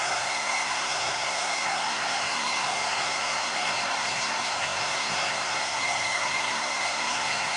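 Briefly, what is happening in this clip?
Handheld Revlon hair dryer blowing steadily, a constant rush of air with a thin high whine.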